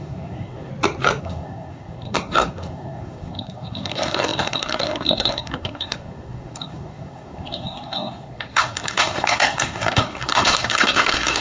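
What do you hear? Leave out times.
Almonds, nuts and dried fruit such as goji berries tipped into a ceramic bowl of batter, heard as a series of clicks, rattles and short pouring bursts.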